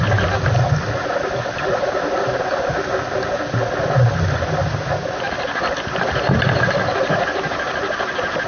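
Muffled underwater sound heard through a camera's waterproof housing under lake ice: a steady hum with a few soft low thuds and one sharp knock about six seconds in.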